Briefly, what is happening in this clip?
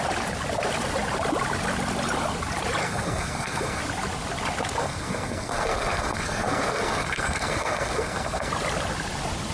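Small waves lapping gently at a lakeshore, swelling and fading.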